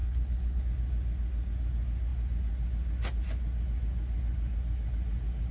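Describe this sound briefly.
Vehicle engine idling steadily with a low rumble.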